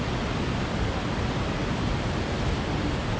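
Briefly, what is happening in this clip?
A waterfall and boulder-strewn mountain stream rushing, with white water cascading over rocks into a pool: a loud, steady roar of water.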